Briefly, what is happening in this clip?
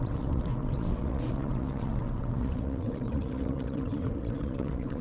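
A fishing kayak moving across open water: steady wind and water noise around the hull.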